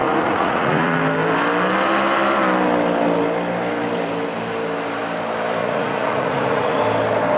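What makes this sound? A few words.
drag car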